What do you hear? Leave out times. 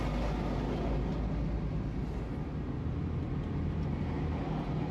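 Car engine and road noise heard from inside the cabin while driving.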